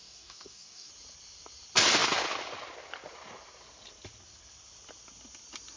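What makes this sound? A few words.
shotgun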